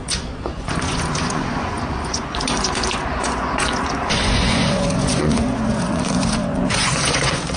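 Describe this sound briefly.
Wooden spoons stirring and scraping a thick, sticky chili-paste marinade in a stainless steel bowl.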